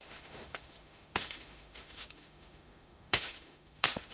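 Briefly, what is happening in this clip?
Hand sickle chopping and trimming a bamboo cane: a long series of sharp, crisp strikes. They come unevenly.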